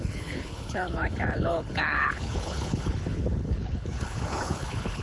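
Wind buffeting the phone's microphone, a steady low rumble throughout, with brief voice sounds about one to two seconds in.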